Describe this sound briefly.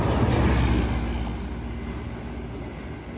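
Highway traffic with buses passing close by, each pass swelling and fading; early on, one engine note drops in pitch as a vehicle goes past.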